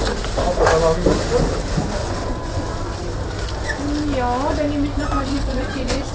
Aufschnitt und haben Sie Entenbrust? Markt Große Bergstraße. 31.10.2009 - Große Bergstraße/Möbelhaus Moorfleet
Imbiss zum Backhus/Markt Große Bergstraße